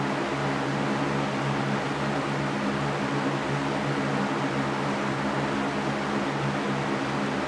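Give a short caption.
Mastercraft large metal-grille floor fan running steadily: an even rush of air over a low, constant hum.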